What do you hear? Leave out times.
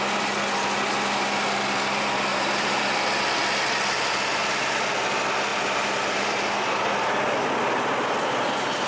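John Deere 3020 tractor engine running steadily under load, pulling a John Deere 336 small square baler whose pickup and baling mechanism clatter along with it.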